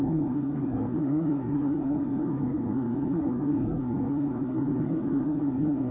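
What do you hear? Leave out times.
Small flying wing's electric motor and propeller humming steadily at cruise throttle, its pitch wavering slightly, over a constant rush of wind.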